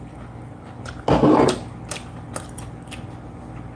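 Crispy fried chicken being pulled apart by hand: one short, loud crackle of the crunchy batter about a second in, followed by a few faint crackles and clicks.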